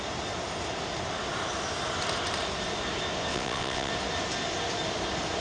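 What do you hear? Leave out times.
Class 66 diesel-electric locomotive, with its EMD twelve-cylinder two-stroke engine, approaching at the head of a container freight train.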